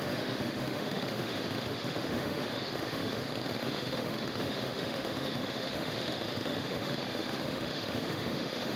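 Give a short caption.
Dense, unbroken fireworks barrage: many ground fountains and rising whistling pieces firing at once, with shells bursting overhead, blending into one steady loud roar.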